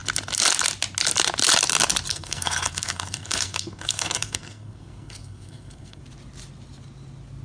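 Foil wrapper of a Topps baseball card pack being torn open and crinkled in the hands, an uneven crackling that stops about halfway through, followed by a few faint clicks as the cards are handled.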